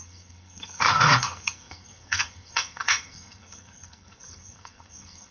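Small clicks and taps of a tool and wire being worked on a switch's screw terminal: a brief rustle about a second in, then three sharp clicks over the next two seconds, then near silence.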